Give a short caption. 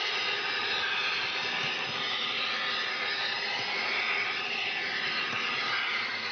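O-gauge model of the United Aircraft Turbo Train running on a three-rail layout, its onboard sound system playing a steady gas-turbine whine over the rolling of its wheels.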